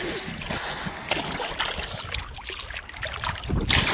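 Water sloshing around a wading angler, with wind on the microphone, then a louder splash near the end as a landing net scoops a hooked fish out of the water.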